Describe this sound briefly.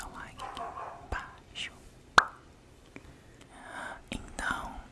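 Whispering very close to a microphone, broken again and again by short, dry mouth clicks and smacks.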